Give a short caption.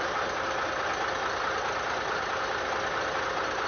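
Narrow-gauge diesel locomotive engine idling steadily, with a steady hum.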